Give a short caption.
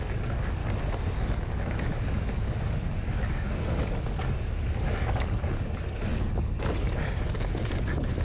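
Mountain bike ridden down a dirt trail: a steady rush of wind on the microphone and tyre noise, with many short clicks and knocks from the bike over bumps.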